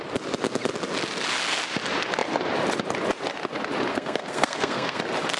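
Fireworks going off in a dense, continuous crackle of sharp bangs, many a second.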